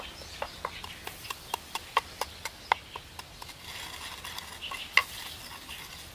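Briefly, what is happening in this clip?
A stick or pestle stirring and knocking in a small bowl.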